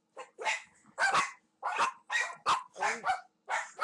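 Small dog barking loudly in a rapid run of about ten sharp barks, two or three a second, starting just under half a second in. It is excited alert barking, set off by its owner asking "who's there?"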